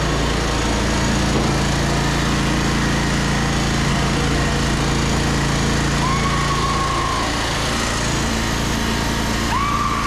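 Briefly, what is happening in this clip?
An engine running steadily.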